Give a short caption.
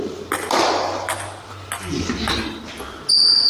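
Table tennis rally: the celluloid ball clicks sharply off paddles and table several times at irregular spacing.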